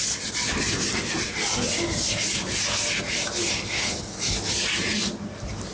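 Chalkboard duster wiping a blackboard in quick back-and-forth strokes, about three a second, stopping a little after five seconds in.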